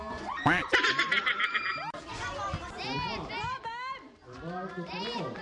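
Excited shouting and yelling from players and onlookers at a basketball game, with high, repeated calls. A few sharp knocks come about half a second in.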